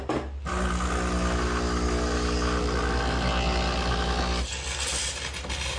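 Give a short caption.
Breville espresso machine and steel milk jug after milk steaming.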